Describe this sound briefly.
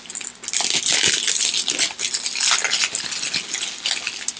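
Plastic shrink-wrap being picked at and peeled off a Blu-ray case.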